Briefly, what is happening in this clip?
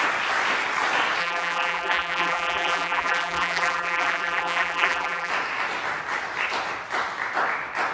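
Audience applauding.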